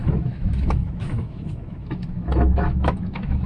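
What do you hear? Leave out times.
Inside a truck's cabin: the engine and tyres rumble at low speed through deep snow, while snow-laden branches repeatedly scrape and knock against the windshield and body and clumps of snow hit the glass.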